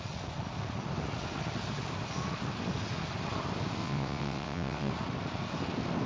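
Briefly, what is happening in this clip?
RAF F-35B Lightning hovering on engine and lift fan.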